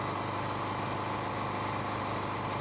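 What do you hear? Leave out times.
Honda GL1100 Gold Wing flat-four engine held steadily at raised revs, around 3,000 RPM, with its four carburettors synchronised evenly and the intake clamps freshly tightened.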